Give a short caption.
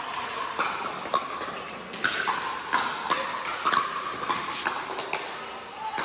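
Pickleball paddles striking hard plastic balls, sharp pops at irregular intervals from several courts, mixed with indistinct chatter of players, echoing in a large indoor hall.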